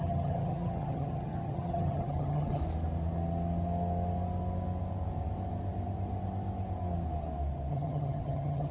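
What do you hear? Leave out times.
NABI 42 BRT transit bus engine and drivetrain heard from inside the passenger cabin, running steadily with a whine over a low hum.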